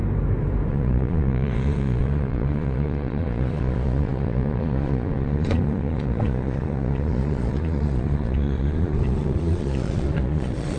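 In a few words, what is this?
road traffic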